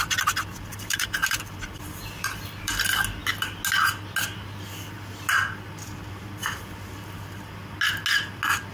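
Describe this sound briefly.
Small white bowls clinking and knocking against the rim of a glass mixing bowl as chopped vegetables are tipped and tapped out into it, in short clusters of sharp clinks several times over.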